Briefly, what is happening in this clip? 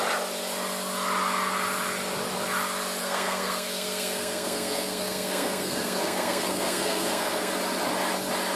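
Pressure washer running steadily: a constant motor hum under the hiss of the water spray.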